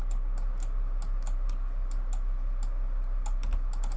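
Computer mouse and keyboard clicks, short and irregular, several a second, as faces are selected one by one, over a steady low hum.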